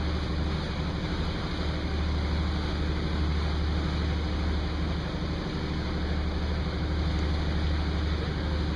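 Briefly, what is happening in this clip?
A boat's engine running with a steady low drone, under an even hiss of wind and water rushing past.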